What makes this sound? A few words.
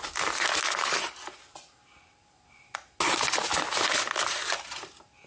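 paper bag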